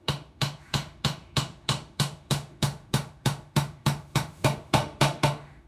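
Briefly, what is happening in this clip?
Small hammer nailing together a wooden nest box.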